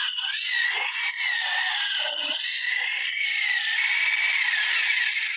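Corded electric drill with a long bit boring into a wooden tree stump, its motor whining with a pitch that wavers up and down as the load changes. It stops abruptly near the end.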